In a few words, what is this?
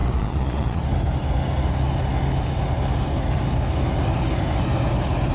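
fire engine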